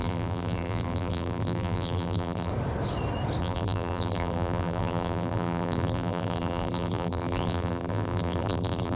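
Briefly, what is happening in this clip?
Small songbirds chirping and twittering over and over with short high calls, over a steady low hum.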